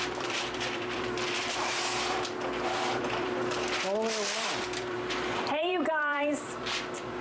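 Parchment paper rustling and crinkling as a sheet is pulled from its box and smoothed out on a baking sheet, over a steady low hum. Two short bits of voice come in around the middle.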